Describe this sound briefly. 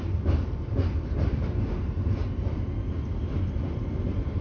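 Class 465 Networker electric multiple unit heard from inside the carriage, running with a steady low rumble.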